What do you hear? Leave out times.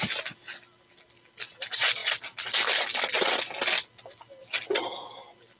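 Foil trading-card pack wrappers being torn open and crinkled by hand, in several separate bursts of ripping.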